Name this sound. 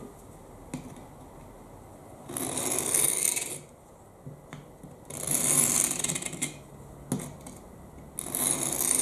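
knife sharpener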